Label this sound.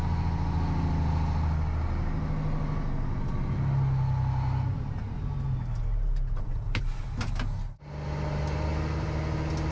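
dump truck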